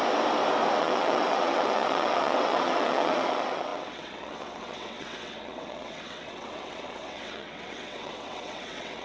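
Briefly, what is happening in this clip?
Handheld gas blowtorch burning with a steady rushing noise.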